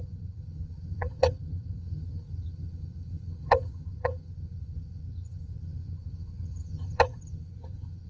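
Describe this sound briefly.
Water buffalo tearing off mouthfuls of grass as it grazes: crisp tearing snaps at irregular intervals, often two or three in quick succession, over a steady high drone of insects.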